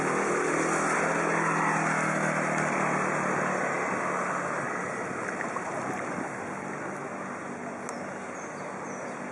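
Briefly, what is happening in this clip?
Wind noise on a bicycle-mounted camera's microphone while riding through floodwater, over a steady wash of water.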